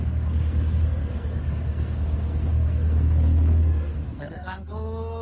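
Off-road vehicle's engine rumbling low and steady while crawling a rough track, fading about three and a half seconds in. A person's voice with drawn-out, gliding tones starts near the end.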